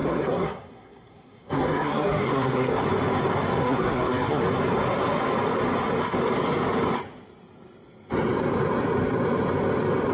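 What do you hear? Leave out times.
Large-nozzle propane plumbing torch burning with a loud, steady rushing noise as it heats copper for brazing.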